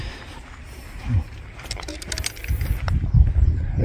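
Wind rumbling on a handheld microphone in uneven low gusts, with a few faint clicks and a brief low voice sound about a second in.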